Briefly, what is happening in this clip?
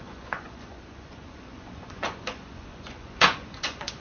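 Small metal snowblower shear pins clinking and clicking as they are handled: a scatter of light taps.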